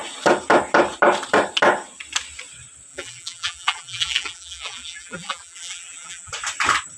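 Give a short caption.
A hammer striking old wooden planks.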